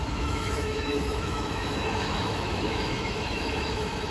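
BNSF freight train cars rolling past at speed, a loud steady rumble of steel wheels on the rails, with faint steady tones over it.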